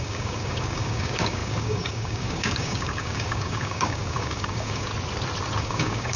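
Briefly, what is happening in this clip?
Napa cabbage leaves blanching in boiling water in a pan, the water bubbling and sloshing as metal tongs turn the leaves, with sharp clicks of the tongs against the pan.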